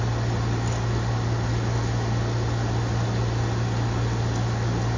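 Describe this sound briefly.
A steady low hum of running machinery, unchanging throughout, with a few faint light clicks on top.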